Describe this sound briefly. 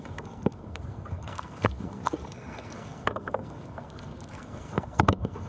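Kayak paddles stroking through the water, with steady lapping and dripping and a few sharp knocks.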